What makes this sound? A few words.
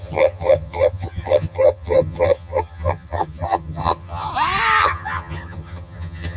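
laughter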